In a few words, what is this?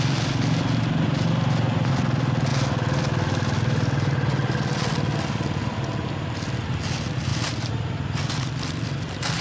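plastic bag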